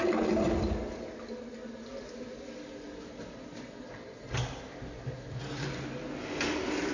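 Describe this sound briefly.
INAX 306 one-piece toilet flushing.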